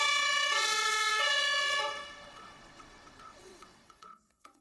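Scania fire engine's two-tone siren, switching between a lower and a higher note about every half second, stops abruptly about two seconds in. Fainter street noise follows and fades, with a few sharp clicks near the end.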